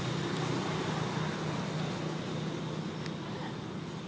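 A motor vehicle's engine running with a steady low hum, slowly fading away.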